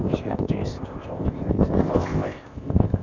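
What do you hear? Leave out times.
Water rushing and splashing along the hull of a rowing scull, with wind buffeting the microphone. The noise swells and eases over and over with the rowing strokes.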